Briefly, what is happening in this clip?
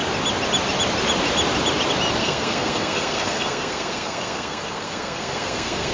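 Outdoor ambience.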